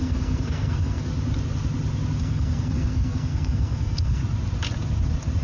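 A steady low rumble with a faint hum running through it, and a sharp click about four and a half seconds in.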